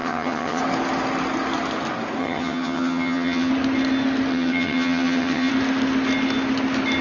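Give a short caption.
Train sounds.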